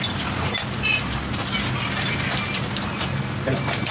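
Honda CG 125's air-cooled single-cylinder four-stroke engine idling steadily after a rebuild, with scattered light metallic clicks over it.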